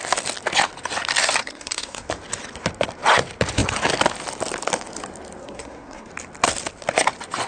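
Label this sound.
foil wrapper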